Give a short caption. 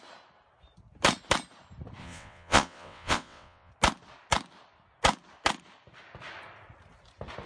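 Handgun shots fired on a USPSA stage, about a dozen, many of them in quick pairs.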